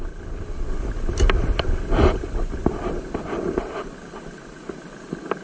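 Sharp clicks and knocks from handling a spinning rod and reel, the loudest just after the start, over a low rumble of wind on the microphone that drops away about three and a half seconds in.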